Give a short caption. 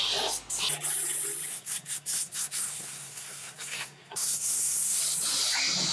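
Compressed-air spray gun hissing as it sprays grey paint onto steel scooter wheel rims.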